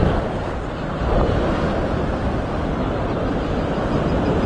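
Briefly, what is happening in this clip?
Ocean surf breaking and washing up a sandy beach, with wind rumbling on the microphone.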